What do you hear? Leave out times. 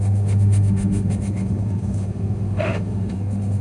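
Coloured pencil shading on hot-press watercolour paper: soft, continuous scratching of light strokes laying down an even base layer, over a steady low hum.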